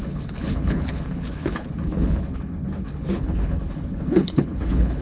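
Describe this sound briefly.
Fishing boat's engine running steadily as a low, uneven rumble.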